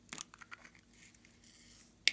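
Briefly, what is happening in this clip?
Plastic makeup cases being handled and opened: scattered sharp clicks and taps.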